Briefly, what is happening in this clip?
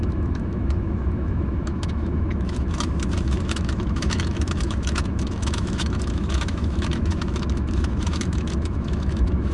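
Paper pastry bag crinkling and rustling in bursts as pieces of a dessert bar are picked out of it, over a steady low hum of the car idling.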